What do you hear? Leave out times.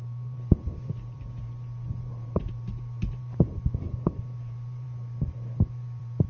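Scattered sharp clicks of computer keys and a mouse, about a dozen at irregular intervals, over a steady low hum.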